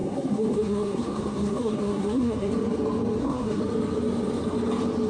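A steady hum with an even hiss beneath it, unchanging throughout, like a running machine.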